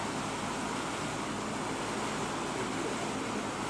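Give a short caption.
Water churning and rushing from an inland cargo barge's propeller wash in a boat lift's trough.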